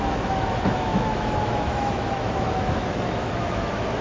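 Running sound of a JR 209 series 3100 subseries train from inside the car: the GTO-VVVF inverter and MT68 traction motors give a thin whine that slowly falls in pitch, over steady wheel and track rumble.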